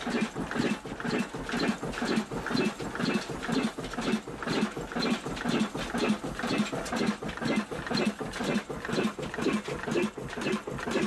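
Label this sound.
diesel engine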